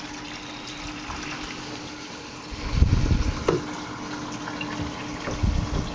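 Reef tank water draining through a siphon tube into a bucket: a steady gush of running water, with a few low thumps from about three seconds in.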